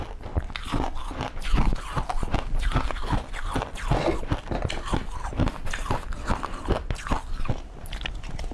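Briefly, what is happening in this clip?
Crushed ice being chewed close to a clip-on microphone: dense, continuous crunching.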